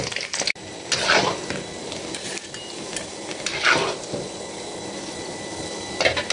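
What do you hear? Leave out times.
Hot oil crackling and sizzling in a wok as mushroom-stem balls deep-fry.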